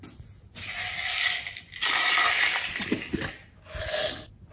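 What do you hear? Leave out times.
Plastic toy containers being handled and pried open by hand, with irregular plastic clicks, rattles and scraping, and a few longer rustling bursts as sequins and glitter are shaken out into a glass dish.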